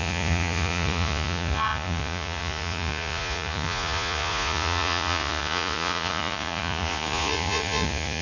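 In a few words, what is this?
tow truck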